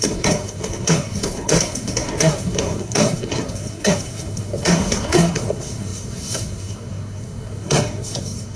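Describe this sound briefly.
Kitchen knife cutting through rolled filo pastry baklava, the blade knocking on the surface beneath: a string of sharp clicks and knocks, irregular and in clusters with short pauses between cuts.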